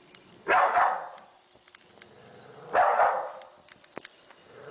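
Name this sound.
dog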